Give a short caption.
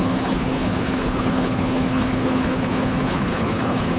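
Steady machine hum: one unchanging low tone over an even rush of noise, with no sudden sounds.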